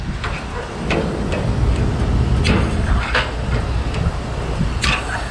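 Hand snips cutting and prying at the copper tubing and aluminium fins of a condenser coil: a few sharp metallic snaps and clicks, the loudest a bit under three seconds in, over a steady low rumble.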